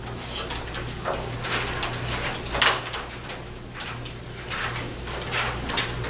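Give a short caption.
Sheets of paper rustling and shuffling as they are handled, in irregular short rustles, over a low steady room hum.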